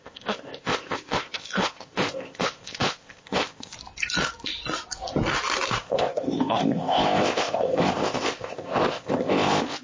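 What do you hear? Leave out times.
Close-up crunching and chewing of frozen matcha shaved ice: a rapid, continuous crackle of ice breaking between the teeth, with clusters of louder bites.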